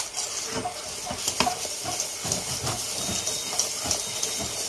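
Wire whisk beating soft mashed potatoes in a metal pot, scraping and clicking against the pot's sides and bottom at about two to three strokes a second, as milk is worked into the mash.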